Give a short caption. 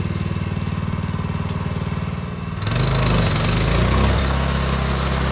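Vallee Big Red portable band sawmill's gas engine idling steadily.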